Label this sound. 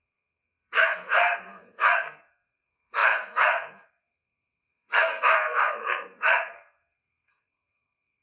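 dog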